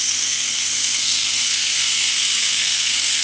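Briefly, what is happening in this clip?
Raw ground-beef patties sizzling steadily on the hot ridged plate of an electric indoor grill set to about 350 degrees, a constant high hiss as the meat is laid down.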